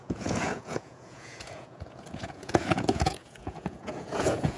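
Cardboard shipping box being handled and opened: scraping and crackling of cardboard in several bursts, about half a second in, around two and a half seconds in and again near the end.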